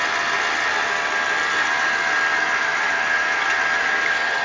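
Running Lada Niva engine heard through a homemade engine stethoscope (aluminium rod and plastic funnel) with the probe on the alternator: a steady mechanical whir with a steady high whine over it.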